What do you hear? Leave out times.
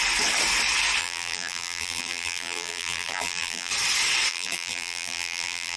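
Chopped ridge gourd, tomato, onion and green chillies sizzling in oil in a metal kadai. A steel spoon stirs them, with a few sharp scrapes and knocks against the pan over the steady sizzle.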